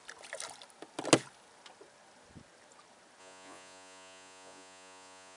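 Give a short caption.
Water slapping and trickling against the hull of a small fishing boat, in short irregular splashes.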